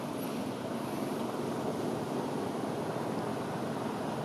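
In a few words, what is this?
ambient noise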